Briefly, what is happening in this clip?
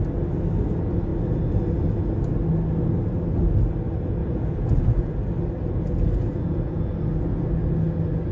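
Steady low rumble of road and engine noise inside a moving vehicle's cabin at cruising speed.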